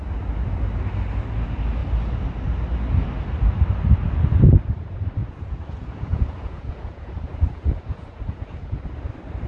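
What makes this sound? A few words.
wind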